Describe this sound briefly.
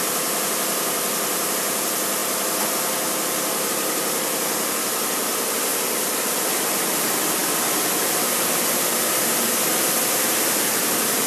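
Mark VII automatic car wash starting a spray pass.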